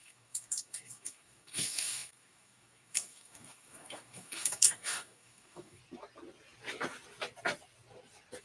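Hands moving small hard nail-supply items across a paper-covered tabletop: scattered light clicks and taps, with a short rustle about one and a half seconds in.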